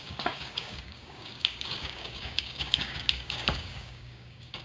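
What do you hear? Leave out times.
Cat scratching and digging in pellet litter in a plastic litter box, with rapid rattling, crinkling scratches and clicks of pellets.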